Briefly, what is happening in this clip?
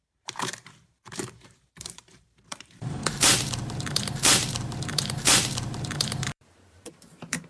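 Slime being squeezed, poked and pulled by hand, giving quick runs of sticky clicks, pops and crackles, broken by a couple of brief silences.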